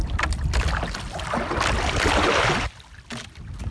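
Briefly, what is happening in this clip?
Wind buffeting the microphone over water lapping against a small outrigger boat, with scattered knocks and clicks as a fish is handled and unhooked by hand.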